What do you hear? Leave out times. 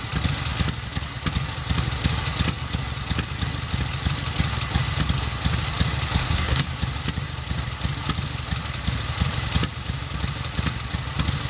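1939 BMW R12 military motorcycle's side-valve flat-twin engine idling steadily.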